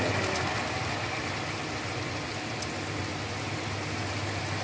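Chicken adobo sauce simmering in a nonstick wok, a soft bubbling hiss with faint ticks, over a steady low mechanical hum.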